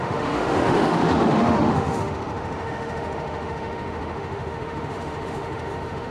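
A truck engine idling steadily, with a vehicle passing at highway speed in a rising and falling whoosh about a half to one and a half seconds in.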